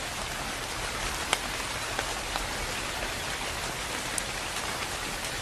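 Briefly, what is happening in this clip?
Steady rain falling on leaves, an even hiss with a few louder single drops landing close by now and then.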